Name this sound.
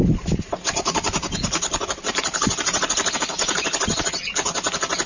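paint scraping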